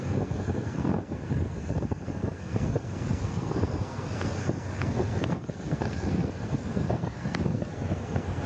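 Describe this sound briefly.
Motorcycle engine running steadily while riding at road speed, a constant hum with wind buffeting the microphone and road noise.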